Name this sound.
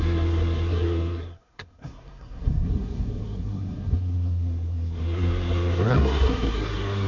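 car engine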